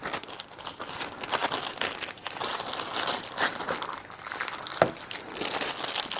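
Hands rubbing and flexing a leather work glove, working Sno-Seal wax into the leather: irregular crinkling and rustling with scattered sharp ticks.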